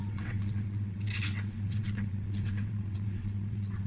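Kitchen knife slicing spring onion on a plastic cutting board: a handful of short, crisp cuts at uneven intervals, over a steady low hum.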